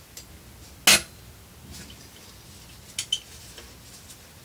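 A hammer tapping a punch to drive out a trigger-group pin on a Remington 870 shotgun: one sharp tap about a second in that rings briefly, then two lighter clicks a little after three seconds in.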